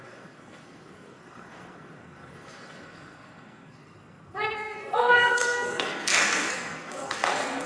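A woman's high-pitched, drawn-out call in two held notes about four and a half seconds in, the release cue that sends the dog off the start line, followed by several loud, sharp noisy bursts near the end. Before the call there is only quiet room tone in a large hall.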